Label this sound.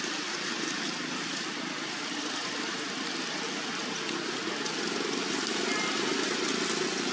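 engine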